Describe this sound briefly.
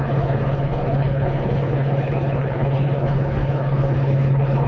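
Branson 5520 tractor's diesel engine running steadily at working speed while pulling a rotary cutter through ditch grass.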